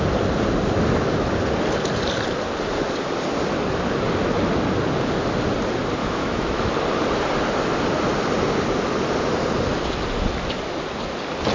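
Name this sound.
ocean waves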